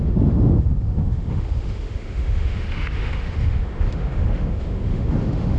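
Wind buffeting a helmet-mounted camera's microphone during a mountain bike descent on a dirt singletrack: a steady low rumble with a few faint ticks and rattles.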